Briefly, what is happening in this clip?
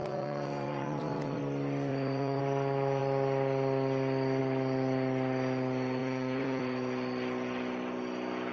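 A small airplane flying overhead.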